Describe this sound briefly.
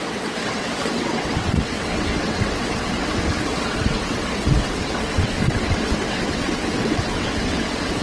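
A steady rushing noise, with a few soft low thumps now and then.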